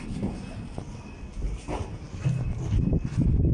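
Footsteps of several people walking on a footbridge floor, the steps loudest and closest together over the last second and a half.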